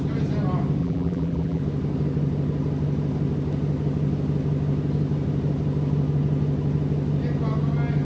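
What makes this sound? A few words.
car engine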